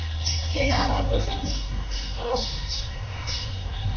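A bird calling over and over with short, high, falling chirps, about three a second. A brief wavering voice sound comes about a second in.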